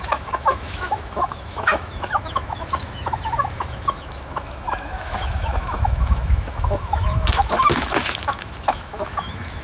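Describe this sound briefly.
Hens clucking as they feed, with many small clicks and rustles of pecking among the greens.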